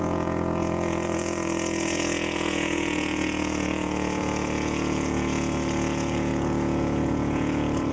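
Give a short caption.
Engines of off-road race vehicles running at high revs as they pass.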